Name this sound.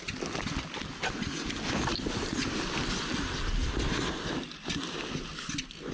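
footsteps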